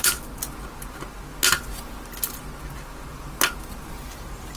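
Flush cutters snipping off excess component leads on a soldered circuit board: a few sharp clicks, the loudest about a quarter second in, another about one and a half seconds in and one more about three and a half seconds in.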